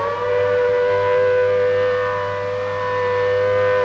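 Civil defence air-raid siren wailing: it rises at the start and then holds a high, steady note. It is sounding London's first air raid warning of the war.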